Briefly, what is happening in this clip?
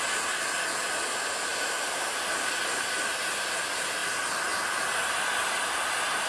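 Electric heat gun running at full power, a steady rush of blown air with a constant whine, as it heats a freshly applied vinyl decal on motorcycle plastic to soften the adhesive.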